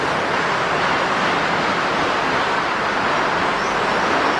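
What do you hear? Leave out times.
A long freight train carrying lorries on rail wagons runs past close by, its wheels rumbling and clacking over the rail joints.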